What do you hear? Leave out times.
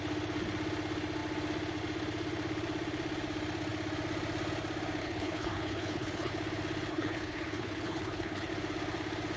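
Small single-cylinder diesel engine of the horizontal hopper-cooled kind, running steadily at a constant speed to drive a fish-feed machine.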